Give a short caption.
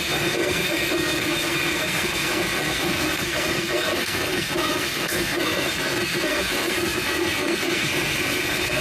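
MakerBot Replicator 2 desktop 3D printer printing in PLA: its stepper motors whine in short tones that jump in pitch as the extruder head moves back and forth, over a steady fan hum.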